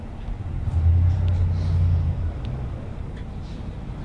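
A low rumble that swells about a second in and fades by the middle, over a steady low background, with a few faint clicks.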